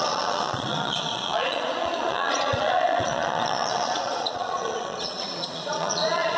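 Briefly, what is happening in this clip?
Futsal ball being kicked and bouncing on a hard indoor court, with short knocks echoing in a large gymnasium, under near-continuous shouting voices of players and spectators.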